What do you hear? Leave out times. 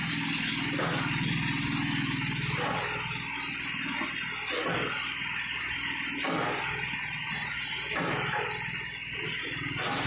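Carpet extractor cleaning wand running, a steady loud rush of suction over a low machine hum.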